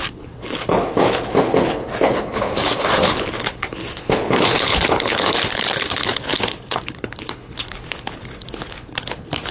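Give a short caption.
Close-miked crunching of green tortilla chips.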